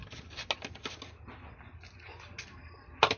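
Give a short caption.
A quick run of light clicks and taps.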